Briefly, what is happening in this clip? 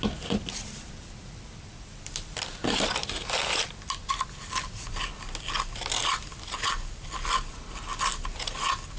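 Create-A-Color Mega handheld pencil sharpener shaving a wax-based Caran d'Ache full blender pencil: a run of short, faint rasping scrapes as the pencil is turned against the blade.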